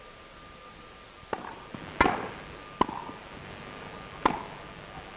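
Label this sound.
tennis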